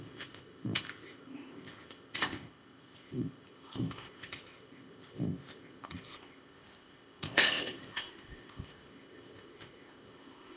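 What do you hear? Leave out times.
Metal spoon clinking and scraping against a glass pie dish while scooping sugar.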